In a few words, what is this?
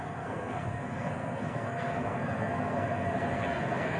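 locomotive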